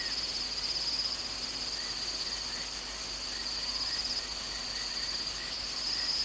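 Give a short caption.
Night insect chorus: a steady, high-pitched cricket trill, with rows of quick, lower chirps from other insects.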